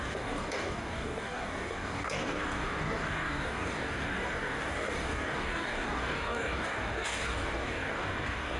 Berlin: Vermessungspunkt Friedelstraße / Maybachufer - Klangvermessung Kreuzkölln ::: 06.10.2012 ::: 02:16